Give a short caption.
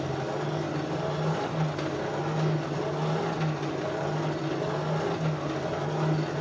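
Air blower on a coal forge running, blowing air into the fire.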